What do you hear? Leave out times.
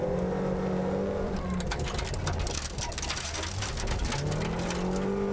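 Volvo 242 Group H rally car's engine heard from inside the cabin under hard acceleration on a gravel stage. Its pitch climbs and drops again and again through gear changes and lifts, over a constant rattle and spray of gravel against the car's body.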